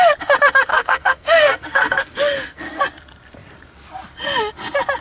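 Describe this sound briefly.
A young woman's voice giving a rapid run of short, high-pitched cries and gasps.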